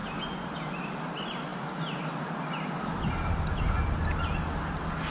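A bird calling over and over with short, downward-sliding chirps over a steady background hiss. A low rumble comes in about halfway through.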